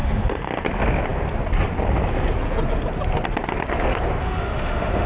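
Aerial fireworks shells bursting and crackling: two quick clusters of sharp bangs, about half a second in and again around three and a half seconds, over a steady low rumble.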